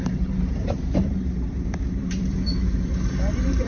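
Car engine running steadily, heard from inside the vehicle, with scattered sharp clicks and a few short calls near the end.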